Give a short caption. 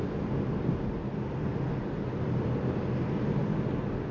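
Steady low rumble of tyre and road noise heard inside the cabin of a Seres 3 electric SUV on the move, with no engine sound.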